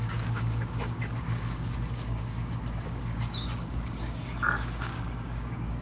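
A Rottweiler sniffing and nosing through grass: soft snuffles, clicks and rustles, with one short sound about four and a half seconds in. A steady low hum runs underneath.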